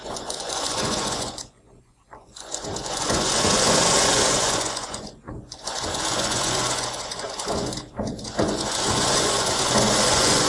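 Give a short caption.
Sewing machine running in four spells with short pauses between, as fabric is fed through to put an edge stitch along the neckline of a dress.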